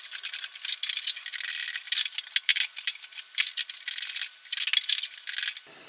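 Steel card scraper shaving the cheeks of a wooden guitar neck tenon to fit it into the neck pocket: a rapid run of thin, hissing scraping strokes.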